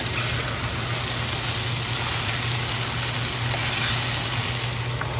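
Vegetables sizzling in hot oil in a stainless steel kadai while a metal spatula stirs them, with a few light clicks of the spatula on the pan. The vegetables are being sautéed down with mustard paste and spices.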